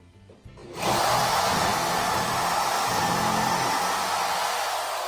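Corded Bosch GSB 16 RE electric drill starting about a second in and boring a twist bit into a wooden board. Near the end it winds down with a falling whine as the bit is lifted out.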